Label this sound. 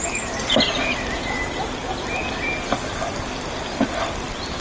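animal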